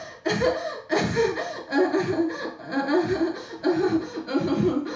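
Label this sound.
vocal beat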